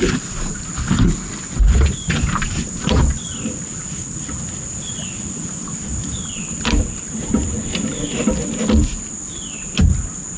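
Scattered knocks and clunks from gear being handled on a small boat's diamond-plate deck as a fishing rod is worked in its rod holder, about six in all. A faint short falling chirp repeats about once a second under them.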